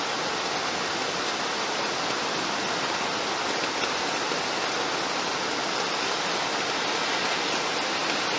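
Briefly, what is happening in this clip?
Steady rain falling, an even unbroken hiss with no single drops or other events standing out.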